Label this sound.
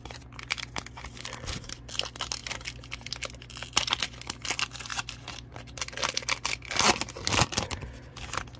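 card pack wrapper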